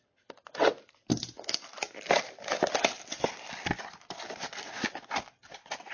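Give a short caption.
Foil wrappers of 2023 Bowman baseball card packs being torn open and crinkled by hand, in irregular bursts of tearing and crackling with short pauses between them.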